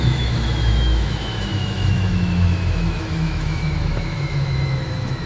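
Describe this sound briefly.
Cessna Citation Mustang's Pratt & Whitney PW615F turbofans spooling down after shutdown: a whine falls slowly in pitch over a low rumble that fades away. A few sharp clicks come later.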